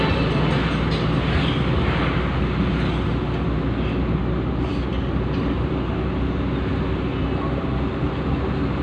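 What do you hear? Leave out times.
Steady road and engine noise of a car driving at speed, heard from inside its cabin, with some wind.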